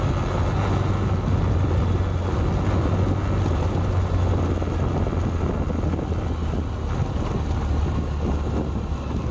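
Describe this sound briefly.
Benelli TRK502X's parallel-twin engine running under light throttle on a gravel dirt road, its note shifting up and down as the rider works the throttle, with wind noise on the microphone.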